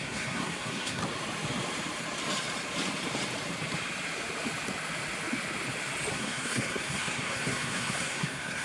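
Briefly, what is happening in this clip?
Heavy truck's diesel engine running as the truck and its trailer move over rough ground.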